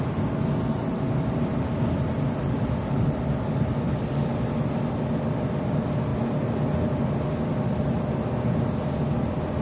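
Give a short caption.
Steady, loud drone of heavy machinery, with one constant whine running through it.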